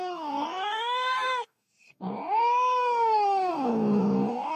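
A cat yowling: two long, drawn-out calls, the pitch sagging low in the middle of each and rising again, with a short break between them. These are the warning yowls of a cat squaring off with another.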